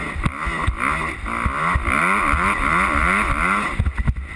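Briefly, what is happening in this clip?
Dirt bike engine running under way on a rough trail, with wind rumbling on the microphone.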